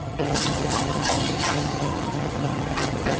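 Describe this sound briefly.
Heavy Chinese cleaver chopping a whole roast goose on a thick wooden chopping block: about fifteen sharp chops at an uneven pace, some in quick pairs.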